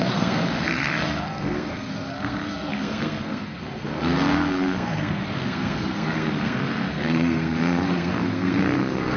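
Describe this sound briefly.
Several motocross dirt bikes racing, their engines revving up and down again and again as the riders accelerate, shift and brake through the turns.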